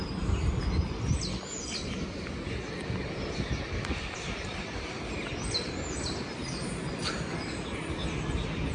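Steady outdoor background noise, with short high bird chirps a handful of times.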